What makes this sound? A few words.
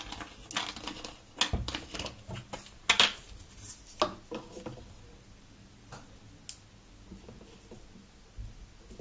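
syringe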